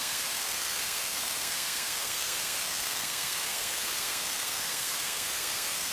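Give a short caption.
Steady white-noise static hiss like an untuned television, cutting in suddenly and holding at an even level, strongest in the treble.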